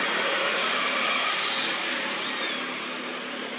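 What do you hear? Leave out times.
A road vehicle passing, a steady noise that slowly fades away as it recedes.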